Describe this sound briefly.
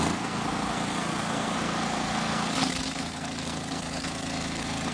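A 清水牌 SHW228 gasoline welder-generator's engine running under load while a 6.4 mm stick-welding electrode burns in a crackling arc.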